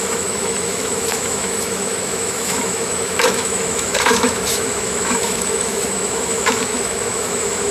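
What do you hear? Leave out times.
Honeybees from a swarm buzzing in a steady droning hum. Scattered short knocks and clatters of handled gear sound over it.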